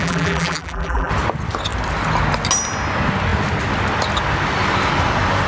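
Metal spoon tossing beans in a small glass bowl, with a few light clinks and scrapes against the glass and one brief high ring about two and a half seconds in. Under it runs a steady outdoor background hiss and low hum.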